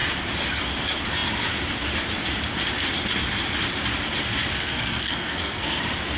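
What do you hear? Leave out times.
Railroad tank cars of a freight train rolling past. It is a steady rumble of wheels on rail, with frequent irregular sharp clicks from the wheels passing over the track.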